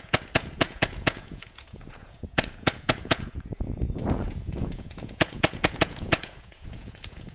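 Tippmann Phenom paintball marker firing in three quick strings of five or six shots, about five shots a second, with a single shot near the end. Between the second and third strings there is a stretch of rustling, as of movement through dry leaves.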